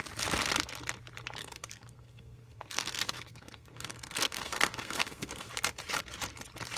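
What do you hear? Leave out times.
Thin plastic bag around a model kit sprue crinkling as it is handled and cut open with scissors, in irregular crackly bursts with many small clicks.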